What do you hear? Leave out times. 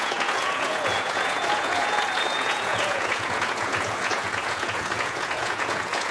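Audience applauding steadily after a brass band piece.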